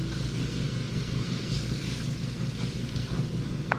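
Chopped green vegetables sizzling in coconut oil in a frying pan as they are stirred with a plastic spatula, a steady frying hiss with a sharp tap of the spatula against the pan near the end.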